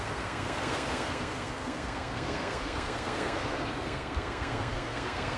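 Sea surf washing on a beach, a steady rushing noise.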